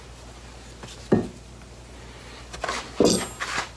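Knocks and clunks of fork parts and tools being handled and set down on a wooden workbench: one sharp knock about a second in, then a quick cluster of knocks near the end, the loudest of them about three seconds in.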